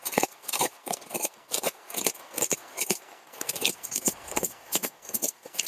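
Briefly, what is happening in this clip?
Black plastic wrapping and packing tape crackling, rustling and tearing as they are slit with a cutter knife and pulled off a packaged tyre, in a rapid, continuous run of crinkles and rips.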